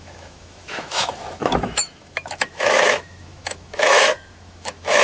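A few short rasping scrapes of metal on metal, about one a second, from the chainsaw's chain being worked along the bar by hand after tensioning, on a clone of the Stihl MS660.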